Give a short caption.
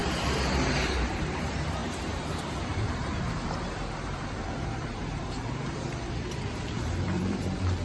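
Busy street traffic.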